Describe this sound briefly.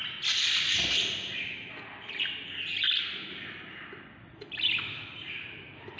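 Budgerigar chicks in a nest box giving hungry begging calls.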